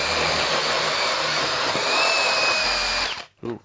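Flex Turbo cordless hammer drill running in drill mode at speed two with turbo on, boring a 3/4-inch twist bit into a wooden beam. A steady motor whine under load with chattering cutting noise, which cuts off suddenly a little after three seconds in.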